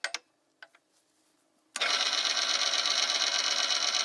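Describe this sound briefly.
Oil film strength test machine: a few light clicks and knocks as the lever and sample are set up.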